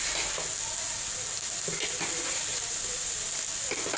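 Sautéed shallots, tomato and green chillies sizzling steadily in hot oil in a metal pan. A steel spoon stirs in the chilli powder, scraping and knocking against the pan several times.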